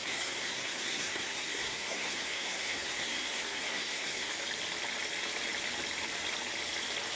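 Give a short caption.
Sweet potato slices frying in a pan of hot oil.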